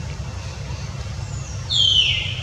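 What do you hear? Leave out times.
Newborn macaque crying.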